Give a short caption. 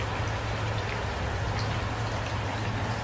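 Steady rain falling, an even hiss of many drops with a steady low hum beneath.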